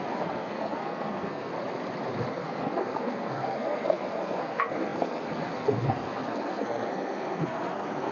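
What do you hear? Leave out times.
Shallow mountain stream running fast over rocks and gravel: a steady, even rush of water.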